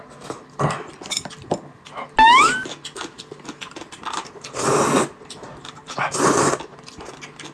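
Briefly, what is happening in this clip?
Noodles being slurped from a bowl in several short bursts, with chewing between.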